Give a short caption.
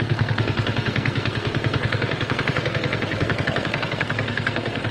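Small single-cylinder diesel engine of a Quick Capung Metal two-wheel hand tractor chugging steadily with rapid, even firing pulses as it pulls a harrow through a wet rice paddy. It grows gradually fainter as the tractor moves away.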